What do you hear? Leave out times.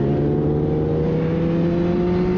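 Sport motorcycle engine pulling away from a standstill.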